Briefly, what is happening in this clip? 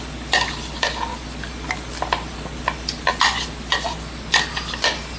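Dip pen nib scratching across paper in quick short inking strokes, coming in runs with brief pauses between, over a faint steady low hum.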